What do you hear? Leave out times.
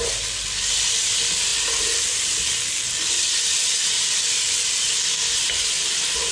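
Cubed chicken sizzling in hot oil with chopped ginger and garlic in a non-stick pot. A wooden spoon stirs it and now and then knocks and scrapes against the pot.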